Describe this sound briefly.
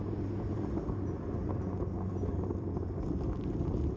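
Steady rumble of wind and road noise from riding a handlebar-mounted ride along the road, heavy in the lows.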